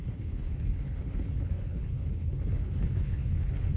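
Low, steady rumble of a car driving, heard from inside the cabin.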